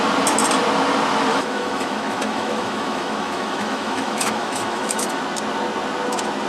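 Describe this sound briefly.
Makita angle grinder with a flap disc running against a steel plate, its whine wavering as it is pressed and eased.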